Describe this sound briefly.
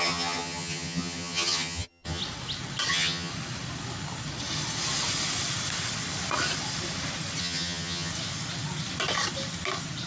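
Chopped chicken gizzards sizzling in a wok as they are stir-fried, with a spatula scraping and clacking against the pan several times over a steady frying hiss.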